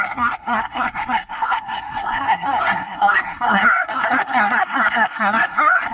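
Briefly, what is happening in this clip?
A large flock of geese honking, a dense chorus of many short overlapping calls without a break.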